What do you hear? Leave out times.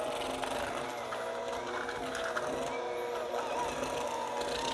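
Electric hand mixer running steadily, its beaters working stiff shortbread cookie dough in a metal bowl; the motor's whine wavers slightly in pitch under the load.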